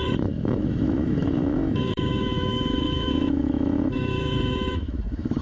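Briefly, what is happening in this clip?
Vehicle horn honking over a running motorcycle engine and wind noise.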